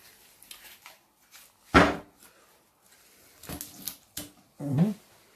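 A plastic squeeze bottle of barbecue sauce being handled: a sharp knock about one and a half seconds in, light rustles and clicks, then a short sputter with a bending pitch as the bottle is squeezed near the end.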